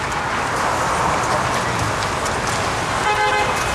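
Steady outdoor background hubbub, then about three seconds in a short horn toot lasting about half a second, the loudest sound here.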